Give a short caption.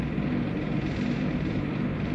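Steady low hum of room background.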